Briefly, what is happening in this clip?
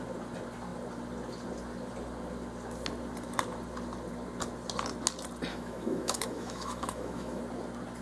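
Steady running and bubbling water from an aquarium's circulation, under a constant low hum.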